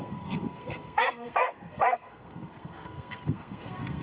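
Three short, loud animal calls about half a second apart, each rising and falling in pitch.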